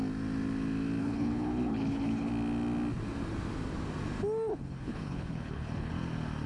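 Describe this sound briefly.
KTM 690 SMC R's single-cylinder four-stroke engine under hard riding.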